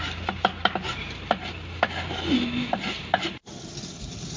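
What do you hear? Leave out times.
A utensil stirring in a cooking pot.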